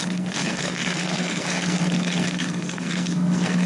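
Newspaper crinkling and rustling continuously, with many small crackles, as it is pulled open by hand to unwrap a glass bottle.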